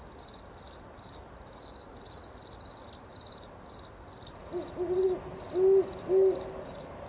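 Night ambience: crickets chirping steadily at about three chirps a second. From about four and a half seconds in, an owl hoots three times, the loudest sound.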